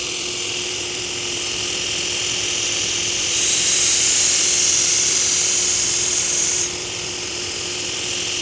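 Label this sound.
belt grinder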